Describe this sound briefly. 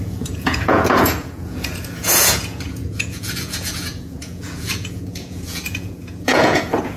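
Steel parts of a copper-tube flaring tool clinking and clicking as the flaring bar is tightened and the yoke is fitted and turned.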